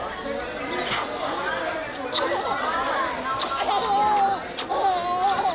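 A six-month-old baby laughing and squealing, with people chattering in the background.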